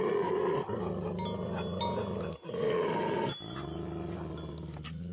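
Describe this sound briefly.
Tibetan mastiffs growling at one another in a tense standoff: deep, continuous growls that rise and fall in pitch, ready to break into a fight.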